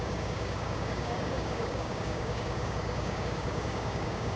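A river boat's engine running steadily under a constant rush of water, heard from on board.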